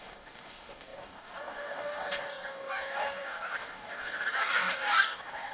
Largu, 01.Nov.2008 - 7:30am